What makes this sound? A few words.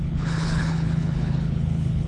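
hum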